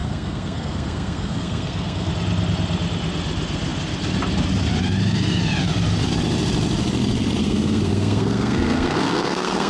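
Blown small-block Chevy V8 of a 1959 Chevrolet Apache pickup, running through headers and glasspack mufflers as the truck drives by. It grows louder as the truck passes about halfway through, and the pitch rises as it accelerates away near the end.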